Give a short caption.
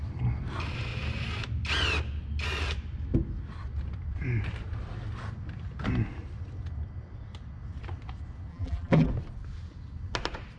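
Metal hand tools clicking and knocking against engine parts as a socket is worked onto a nut.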